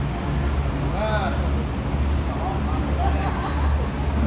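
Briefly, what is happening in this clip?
A steady low mechanical hum, with faint scattered voices of people nearby and a few brief clatters.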